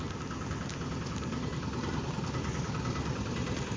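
Street traffic noise with a vehicle engine running steadily, and a short sharp click about a second in.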